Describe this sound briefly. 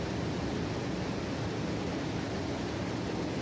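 Steady rushing of a waterfall beside the camp, with the hiss of water poured onto campfire embers to put the fire out.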